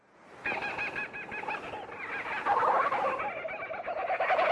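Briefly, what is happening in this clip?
Bird calls played at the opening of a shortwave broadcast and received by radio.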